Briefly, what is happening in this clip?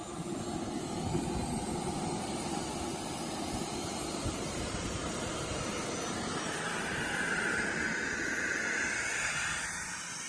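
Small gas-turbine engine of a large radio-controlled F-86 Sabre model jet running at taxi power: a high whine over a rush of air. It grows louder as the model taxis up to and past the microphone.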